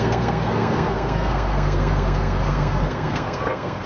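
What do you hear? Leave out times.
Heavy fire rescue truck's engine running as it drives, with steady road and wind noise.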